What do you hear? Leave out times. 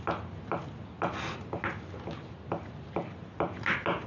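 Kitchen knives knocking on wooden cutting boards, chopping boiled eggs and parsley. Scattered single knocks come first.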